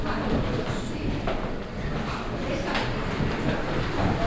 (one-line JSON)
{"title": "vianden, castle, wooden floor", "date": "2011-08-09 21:28:00", "description": "In the upper level of the castle. The sound of the wooden floor as the visitors move around on it.\nVianden, Schloss, Holzboden\nIm Obergeschoss des Schlosses. Das Geräusch des alten Holzbodens, auf dem die Besucher laufen.\nVianden, château, sol en parquet\nAu premier étage du château. Le bruit du parquet en bois sur lequel se déplacent les visiteurs.\nProject - Klangraum Our - topographic field recordings, sound objects and social ambiences", "latitude": "49.94", "longitude": "6.20", "altitude": "291", "timezone": "Europe/Luxembourg"}